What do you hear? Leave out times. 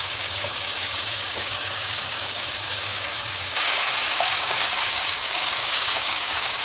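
Diced chicken breast frying in oil in a pan: a steady sizzle, with faint scattered taps of a knife on a wooden cutting board.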